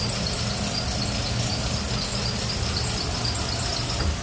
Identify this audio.
Sound effects > Other mechanisms, engines, machines
This sound captures the squeaky belt as the exhaust Fan is turned on and the low-pitch motor of the fan as it is turned off and slows down.
PowerFanOnAndOff, SqueakyBeltOnFan, Machinery, ExhaustFan